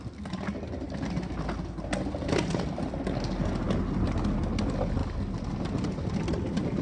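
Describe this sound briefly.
A small group walking on asphalt pavement: scattered footsteps, clicks and knocks over a low steady rumble.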